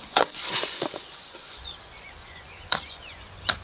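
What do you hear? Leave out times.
Hatchet chopping and splitting kindling on a wooden block.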